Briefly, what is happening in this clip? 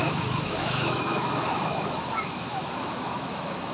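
A road vehicle going by.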